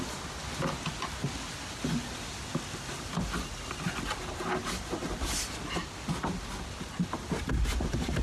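Scattered light clicks, taps and rustles of wiring being tucked behind a Jeep Wrangler's plastic interior trim panel and the panel being pressed back, the loudest a thump about seven and a half seconds in.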